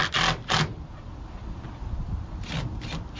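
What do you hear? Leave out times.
Cordless drill-driver driving a screw through a wooden batten.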